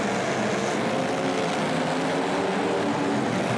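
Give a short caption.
Several demolition derby cars' engines revving at once, their pitches rising and falling and overlapping over a constant loud din.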